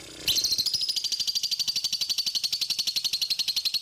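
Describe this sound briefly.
Fischer's lovebird singing a long 'ngekek': one continuous, very rapid high-pitched chattering trill.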